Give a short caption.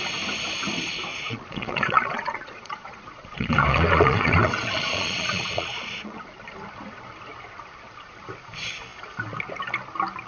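Scuba regulator breathing heard underwater.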